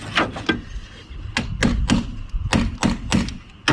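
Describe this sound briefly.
Sharp knocks of pounding on a battery terminal clamp to force a better connection for cranking: about ten blows in quick groups of two and three.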